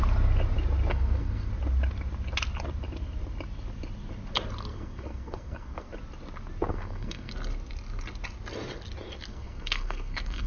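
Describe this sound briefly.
Close-up chewing of a steamed chicken momo, with many wet mouth smacks and clicks.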